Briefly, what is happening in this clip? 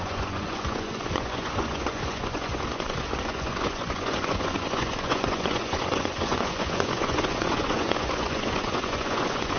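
Steady rain falling on garden plants and surfaces: a continuous hiss made of many fine drop impacts, at an even level throughout.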